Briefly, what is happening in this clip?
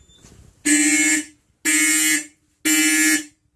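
Simplex 4051 fire alarm horns sounding the Code 3 temporal pattern.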